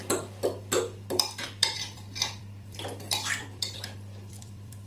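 A utensil stirring thick, sticky banana bread dough in a glass Pyrex bowl, with irregular clinks and scrapes against the glass as extra flour is worked in.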